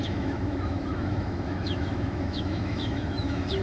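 A steady low rumble with small birds chirping several times, short high chirps bunched in the middle.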